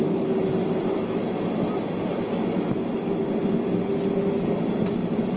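Jet airliner cabin noise heard from a window seat on the ground: the engines' steady hum with a held mid-pitched tone running through it.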